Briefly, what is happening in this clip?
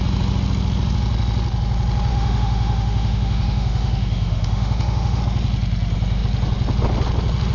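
Harley-Davidson Ultra Limited's V-twin engine starting.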